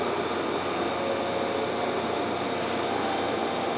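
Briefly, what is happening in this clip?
Steady hum and hiss of a 415 series 1500-subseries electric train standing at the platform with its equipment running.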